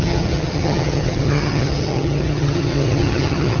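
Outdoor street ambience with a low, uneven rumble.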